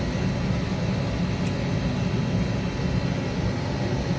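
Steady low hum of background machine noise, even throughout, with no distinct knocks or clicks.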